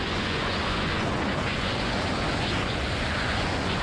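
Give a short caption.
Snowmobile engine running steadily at trail speed, heard from on board the sled.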